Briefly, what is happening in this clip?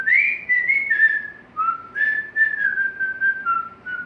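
African grey parrot whistling a tune in several short phrases of clear, sliding notes, with brief pauses between the phrases.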